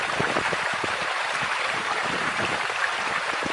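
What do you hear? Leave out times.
Running water: a steady rushing with small splashes and drips scattered through it, starting and stopping abruptly.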